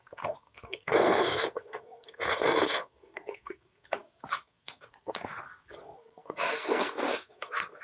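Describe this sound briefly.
Close-up eating of thick jjajang ramen noodles.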